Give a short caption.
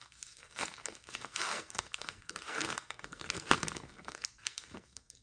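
A trading card pack's wrapper being torn open and crinkled by hand.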